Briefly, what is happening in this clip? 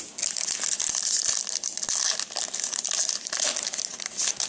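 Foil wrapper of a hockey card pack being torn open and crinkled by hand.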